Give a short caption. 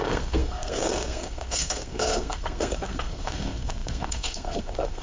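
A person slurping noodles and broth from a bowl and chewing: a series of short, irregular wet slurps.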